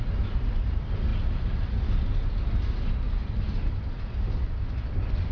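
Freight train cars rolling past on the track: a steady, continuous rumble of wheels on rails.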